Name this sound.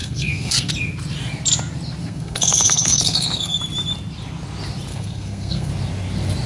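bird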